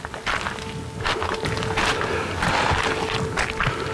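Footsteps on stony, gravelly ground: a few irregular crunching steps.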